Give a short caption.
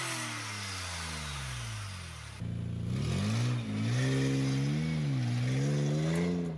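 Supercharged Nissan VG30 3.0-litre V6 revving up and down over and over.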